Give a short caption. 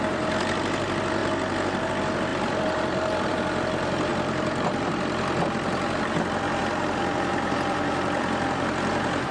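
Farm tractor engine running steadily, with a steady hum held at one pitch over the engine noise.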